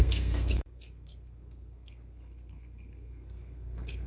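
A Pomeranian chewing a probiotic dog treat, with sharp crunching clicks over a steady low hum. Just under a second in the sound drops abruptly, leaving fainter chewing clicks that grow louder again near the end.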